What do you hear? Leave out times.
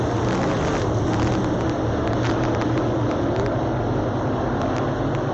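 A pack of dirt late model race cars at racing speed, their V8 engines running hard in a loud, steady drone.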